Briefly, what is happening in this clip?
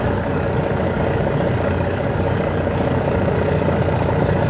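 Detroit Diesel Series 60 diesel engine of an MCI D4000 coach, heard from the rear seats inside the bus, pulling under load through its Allison automatic transmission.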